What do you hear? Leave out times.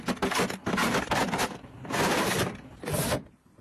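Plastic drawers sliding in and out of a plastic drawer cabinet and small cardboard boxes and packets being handled against plastic organizer bins: a close, dense run of scrapes, rubs and light clicks and knocks.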